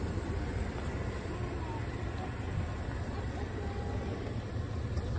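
Steady low rumble of outdoor background noise, with faint voices in the background.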